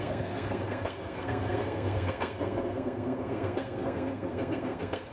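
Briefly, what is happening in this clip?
Passenger train running along the track: a steady rumble of wheels on rail, with the wheels beating over the rail joints.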